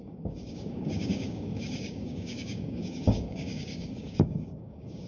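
Aerial fireworks shells bursting: a sharp bang right at the start, a fainter one half a second later, then two more loud bangs a little past three and four seconds in, over steady background noise.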